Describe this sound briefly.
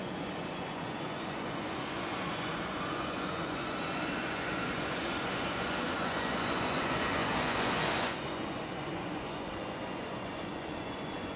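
Business jet turbofan engines running on the ground: a steady turbine whine over a rushing hiss, broken by several abrupt edits. In the first long stretch the whine's pitch glides up and down.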